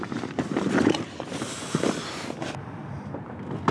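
Handling noise around a car's door and interior: irregular clicks and rustling, a brief hiss midway, and a sharp knock near the end.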